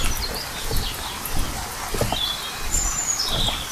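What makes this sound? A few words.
footsteps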